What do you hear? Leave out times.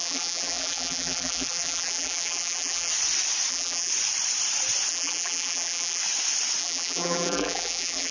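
Fountain jets splashing and pouring steadily into a stone basin, an even rushing of water.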